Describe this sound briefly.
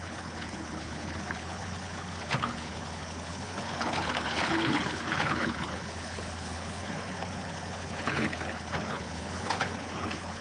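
Halla 130 wheel excavator working: its diesel engine runs steadily, with scattered knocks and clanks as the bucket digs out broken concrete road and loads the rubble into a tractor trolley.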